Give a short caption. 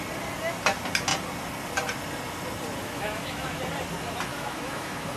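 Busy outdoor food-market ambience: a mix of background voices from shoppers and vendors, occasional clinks and clatter, and a steady low hum underneath.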